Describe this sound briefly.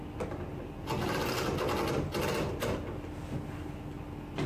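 Freespooling servo winch on an RC crawler.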